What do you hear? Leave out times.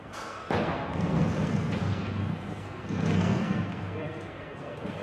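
Indistinct voices talking.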